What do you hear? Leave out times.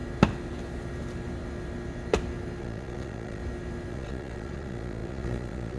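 Digging in hard clay soil with a mattock and shovel: scattered thuds and scrapes of the blade.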